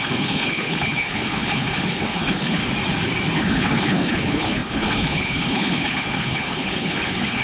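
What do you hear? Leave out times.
Twin WDP4D diesel locomotives sounding their horns almost continuously as they approach at speed, with three short breaks.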